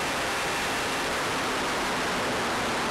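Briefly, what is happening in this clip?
Motorcycle engine on a track lap, nearly drowned by loud wind rush over the onboard camera's microphone. The revs fall as the bike slows through a bend.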